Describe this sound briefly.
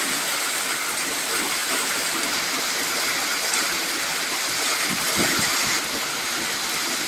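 Heavy rain falling on trees and foliage: a steady, even hiss that swells briefly louder a few times.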